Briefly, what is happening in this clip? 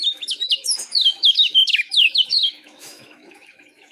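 Lemon-bellied white-eye (kecial kuning) singing in bursts of rapid, tightly packed high chirping notes.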